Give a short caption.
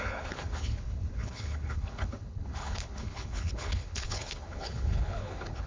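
Hands working plastic hose and electrical connectors in a car's engine bay: rubbing and scraping.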